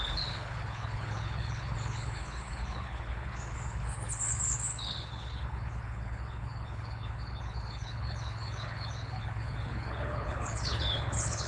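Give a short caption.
Small songbirds chirping and singing in short, repeated high phrases over a steady low rumble.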